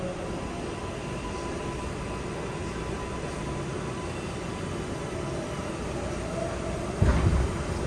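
R142A subway train running, a steady rumble of wheels and running gear. About six and a half seconds in there is a low thud, and near the end a short hiss.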